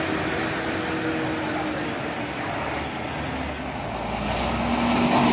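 Gurm combine harvester's diesel engine running steadily, getting louder from about four seconds in.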